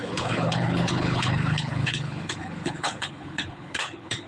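A small hammer taps repeatedly, about two to three sharp blows a second, peening the metal pins that hold wooden handle scales on a meat cleaver's tang. An engine hums in the background, loudest about a second in, then fades away.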